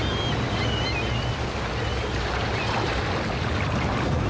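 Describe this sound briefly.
Waves and wind, a steady rushing noise, with many short high chirping calls scattered through it.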